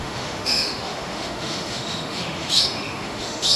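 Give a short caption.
A flock of birds in the treetops, giving many short, high chirps and calls over a steady outdoor hiss.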